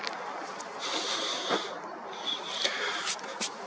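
Two slow, hissy breaths close to the microphone, the first lasting nearly a second, over a steady low background hiss, with a few small sharp clicks.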